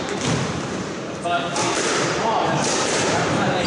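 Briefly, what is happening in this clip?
Squash ball being struck back and forth in a rally: repeated sharp hits of racket, walls and floor, echoing in the court, with people talking in the background.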